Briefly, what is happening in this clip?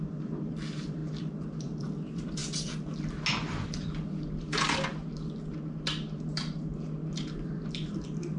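Loud, messy eating by hand: scattered wet smacks, lip-smacking and clicks of fingers and mouth working food from a foil tray, a few of them louder, over a steady low hum. It opens with the tail end of a laugh.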